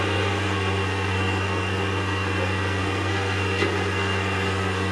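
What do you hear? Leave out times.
Skid-steer loader engine running steadily, growing louder as the machine comes closer.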